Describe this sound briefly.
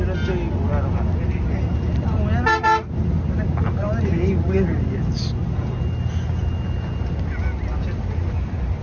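Volvo multi-axle coach's engine running steadily at cruising speed, heard inside the driver's cab as a loud low drone.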